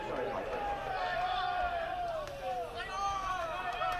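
Football players' voices shouting long, drawn-out calls. One long call slowly falls in pitch, and more calls follow near the end.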